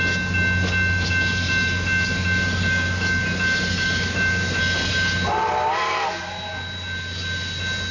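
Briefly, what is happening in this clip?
Steam locomotive whistles blowing long blasts as a steam double-header of a 2-8-0 and a 2-8-2 passes, over the rumble of the working engines.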